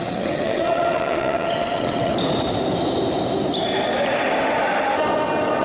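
The sound of a futsal game in a reverberant sports hall: the ball being kicked and bouncing off the hard court, with players' voices calling out.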